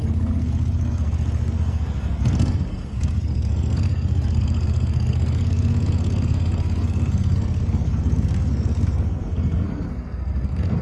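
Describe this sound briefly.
Duck boat's engine running steadily under way, a constant low drone.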